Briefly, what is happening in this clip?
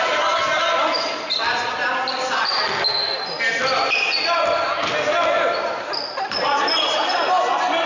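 Basketball game in a school gymnasium: the ball bouncing on the hardwood court amid players' and spectators' voices, all echoing in the hall.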